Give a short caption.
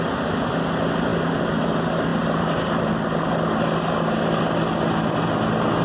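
A steady engine drone that slowly grows louder, with a low hum held throughout.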